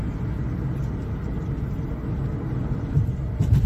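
Steady low rumble of a car's tyres and engine at highway speed, heard from inside the cabin, with a brief thump near the end.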